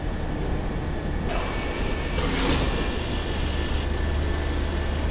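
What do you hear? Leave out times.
Vending machine's banknote acceptor whirring in short spells as it draws in and checks the notes.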